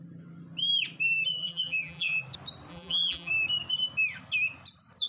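Caged male Oriental magpie-robin (kacer) singing loudly: a fast, unbroken run of clear whistled notes, many sliding down in pitch, starting about a second in.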